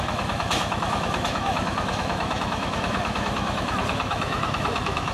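Engine running steadily with an even, low rumble, with people's voices over it and a couple of sharp clicks.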